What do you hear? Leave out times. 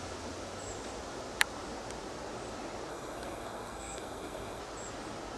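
Outdoor ambience.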